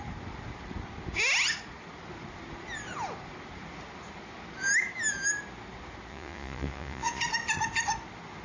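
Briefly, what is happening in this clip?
Alexandrine parakeet calling in short, scattered chirps and whistles.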